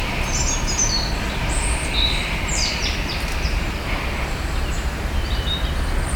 Grčna, Nova Gorica, Slovenia - Right before entering Nova Gorica
Recorded with Jecklin disk and Lom Uši Pro microphones with Sound Devices MixPre-3 II recorder, cca. 2-3m from the road in the bushes. Forgot to split audio left and right.